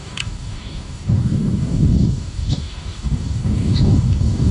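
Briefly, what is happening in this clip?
A cast with a Shimano SLX DC baitcasting reel: a sharp click.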